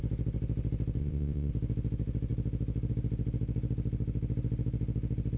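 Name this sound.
motorcycle exhaust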